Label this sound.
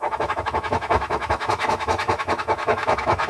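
scratchcard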